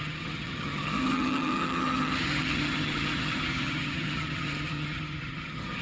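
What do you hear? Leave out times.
Dirt bike engine heard from the rider's helmet camera while riding, its pitch repeatedly rising and falling as the throttle is opened and eased off.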